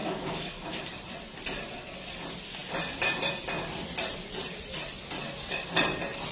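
Metal spatula scraping and clinking against a wok while stirring food over a gas flame: a run of irregular sharp clinks, several a second.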